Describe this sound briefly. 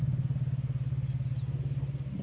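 African elephant alarm rumble, the call elephants give for bees.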